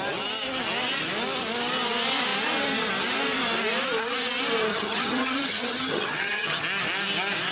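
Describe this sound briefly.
Several 1/5-scale RC off-road trucks racing together, their small two-stroke gasoline engines revving up and down, overlapping, with pitches constantly rising and falling.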